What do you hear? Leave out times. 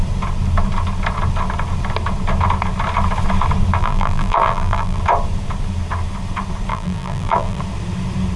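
A vehicle on a wet road: a steady low rumble of engine and tyres, with scattered clicks and knocks over it.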